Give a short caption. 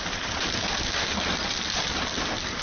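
Hail and heavy rain pelting wet asphalt: a steady rush of rain with many sharp ticks of hailstones striking the ground.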